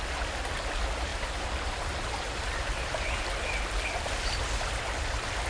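Steady rush of running water, like a stream, with a few faint short high chirps in the middle.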